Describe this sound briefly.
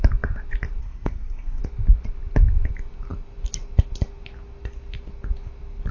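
Unintelligible whispering very close to a microphone, made mostly of wet mouth clicks and smacks with breathy whispered syllables, in a steady irregular stream.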